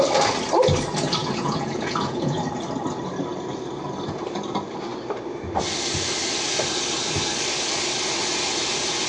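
Rinsing beans in a glass bowl at the kitchen sink: water sloshes and splashes with small clicks as it is tipped out of the bowl, then about six seconds in the tap runs in a steady, louder stream into the sink.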